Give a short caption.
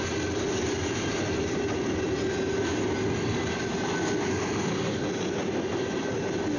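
A freight train of covered hopper and tank cars rolling past close by at a steady speed. Its steel wheels on the rail make a continuous, even rumble and rattle.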